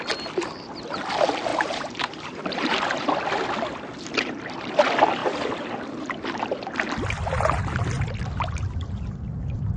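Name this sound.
kayak paddle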